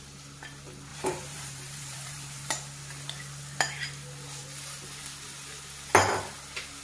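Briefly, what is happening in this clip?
A metal spoon clinks and scrapes against a glass bowl and a pan as mashed boiled potato is spooned into hot oil and spices, with a faint sizzle underneath.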